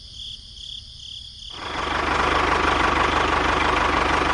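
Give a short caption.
A rooster crows.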